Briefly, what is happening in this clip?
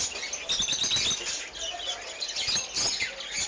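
A flock of small caged birds calling all at once: a loud, dense, unbroken chatter of shrill chirps and squeaks.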